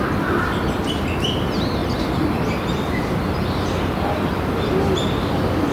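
Small birds chirping with short, high calls scattered throughout, over a steady low background rumble.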